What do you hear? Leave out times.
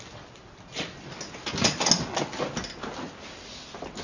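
Footsteps on a debris-covered floor.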